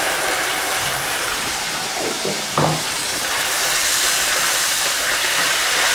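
Minced meat going into a hot oiled pan and sizzling: a loud, steady frying hiss that starts suddenly, with a knock of a utensil against the pan about two and a half seconds in.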